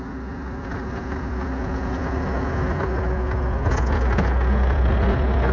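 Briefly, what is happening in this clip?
Takeuchi TL10 compact track loader running, its engine a steady low drone that grows louder as the machine comes closer.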